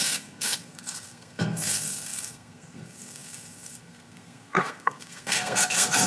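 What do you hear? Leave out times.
Aerosol can of PB Blaster penetrating oil sprayed in several short hisses onto a rusty blower motor shaft, to loosen it from the squirrel-cage wheel hub.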